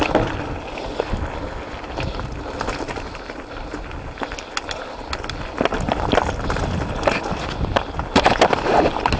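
Mountain bike rolling downhill over loose slate, its tyres crunching over the stones with a steady rumble and wind on the microphone. A dense run of sharp clatters comes from about five and a half to eight and a half seconds in.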